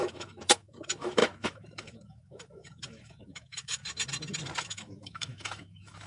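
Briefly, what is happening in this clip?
Steel parts of a homemade folding single-shot gun being worked by hand: a few sharp metal clicks.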